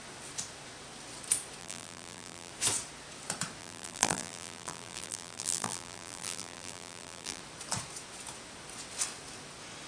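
Miniature pinscher puppy playing with a small toy on a playpen floor mat: faint, irregular light taps, clicks and scuffs of its paws and the toy. The sound is busiest between about two and a half and six and a half seconds in.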